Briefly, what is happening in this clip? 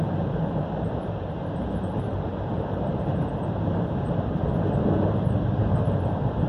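Running noise heard inside a passenger train coach.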